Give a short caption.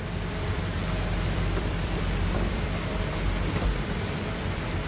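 Muddy water rushing through a breached beaver dam, with an excavator's diesel engine running steadily underneath. A few short knocks as the bucket works at the dam.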